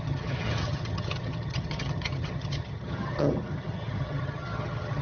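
A plastic instant-ramen packet crinkling in the hand, over a steady low hum. About three and a half seconds in comes one short, loud sound that slides down in pitch.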